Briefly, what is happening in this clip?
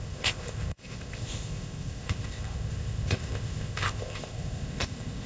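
A digging tool chopping into soil and roots around a bamboo shoot.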